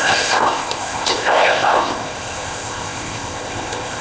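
A spoon stirring soaked chana dal and chopped ridge gourd in a metal pot, with several scrapes and clinks against the pot in the first two seconds. After that comes a steady sizzle of the vegetables cooking in oil.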